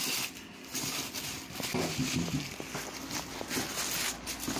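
Clear plastic packaging bag crinkling and rustling as it is tugged and handled around a boxed oven. A few short squeaks come about two seconds in and again near the end.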